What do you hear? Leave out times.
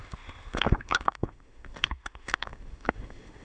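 Water sloshing and gurgling around a GoPro Hero3 in its waterproof housing as it goes from the surface to underwater.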